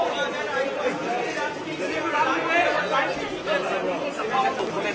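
Indistinct chatter of a small crowd: several people talking over one another, with no single voice standing out.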